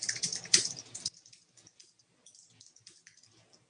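Typing on a computer keyboard: a quick run of keystrokes in the first second or so, then scattered faint key clicks.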